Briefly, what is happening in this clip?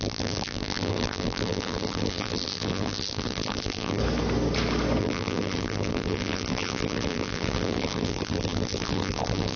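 A pug–chihuahua mix (chug) wolfing down dry kibble off a hard floor: a fast, irregular run of crunches and clicks as it bites and chews the pieces.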